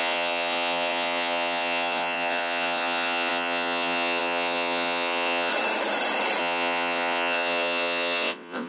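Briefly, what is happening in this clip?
Handheld hair dryer running steadily, a thin high whine over the rush of air, blowing on a wet Persian cat's coat.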